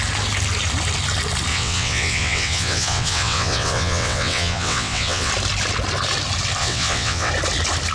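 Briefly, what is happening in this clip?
Garden hose jet pouring steadily into a shallow plastic pool of water, with irregular small splashes as a dog bites and laps at the stream.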